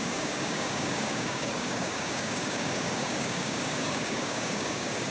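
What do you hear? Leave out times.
Mountain creek rushing over rocks: a steady, loud rush of white water.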